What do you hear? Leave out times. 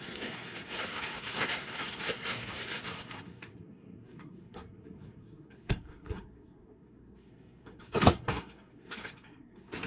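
Kitchen handling noises: a plastic package rustling and crinkling, at times continuously. Later it goes quieter, with a few sharp clicks and knocks.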